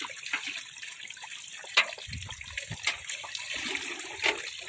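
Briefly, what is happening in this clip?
Shallow water trickling and splashing steadily over mud.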